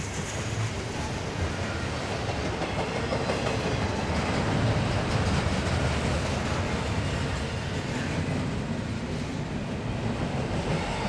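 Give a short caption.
Double-stack intermodal container train rolling past close by, a steady loud noise of steel wheels on rail and passing well cars.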